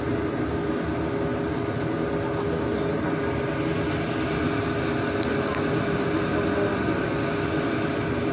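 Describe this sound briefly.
Steady hum and rush of a gas stove burner under a wok of fish steaming.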